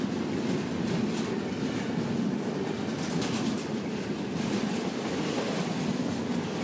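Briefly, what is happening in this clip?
Double-stack container freight train rolling past at speed: a loud, steady rumble of steel wheels on the rails, with irregular clacks from the wheels and cars and now and then a brief squeal.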